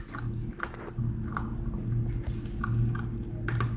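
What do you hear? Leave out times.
A puppy chewing and crunching dry kibble from a plastic bowl.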